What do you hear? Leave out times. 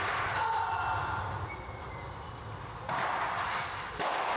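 Padel ball hits.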